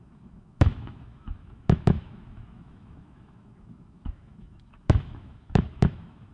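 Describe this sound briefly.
Aerial firework shells bursting: a string of sharp booms at irregular intervals, often two or three in quick succession, each with a short echoing tail.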